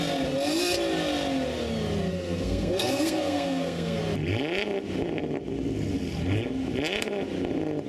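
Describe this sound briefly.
Car engines revved hard one after another through their exhausts: a Chevrolet Camaro and a Ford Mustang blipping the throttle in quick repeated revs.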